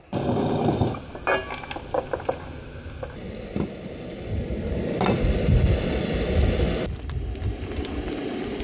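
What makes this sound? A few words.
pouring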